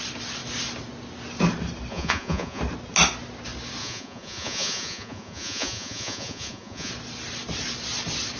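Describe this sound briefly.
A wax brush scrubbing dark wax into a chalk-paste-painted wooden board in quick back-and-forth strokes.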